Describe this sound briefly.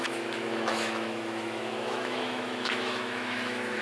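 A steady mechanical drone of several held low tones, engine-like, that drift slightly in pitch, with a few sharp light clicks over it.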